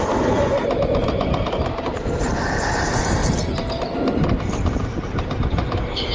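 Electric go-kart driven at speed around an indoor track: a steady rumble of tyres and chassis with a faint motor whine that shifts up and down in pitch.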